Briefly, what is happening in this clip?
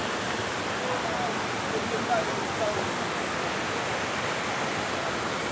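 Steady rush of river water pouring over a small rocky cascade, with faint voices in the background.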